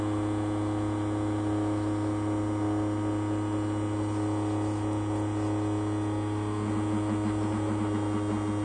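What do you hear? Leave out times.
Small ultrasonic cleaner running with coins in its water bath: a steady electric hum.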